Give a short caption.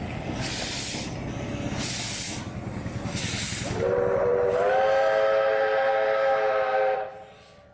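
Double-headed Victorian Railways R class 4-6-4 steam locomotives working slowly, with a steady rhythm of exhaust chuffs.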